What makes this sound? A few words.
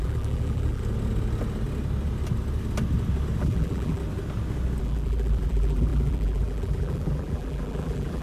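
vehicle engine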